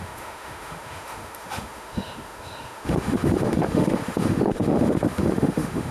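Outdoor yard ambience with a low rustle and a couple of faint bird chirps. About halfway through it gives way suddenly to much louder, gusty wind buffeting the microphone.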